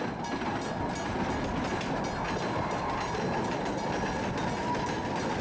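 Miniature 457 mm gauge railway train with open passenger carriages rolling past, its wheels clattering steadily on the track.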